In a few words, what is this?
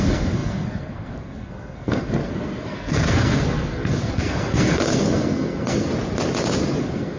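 fireworks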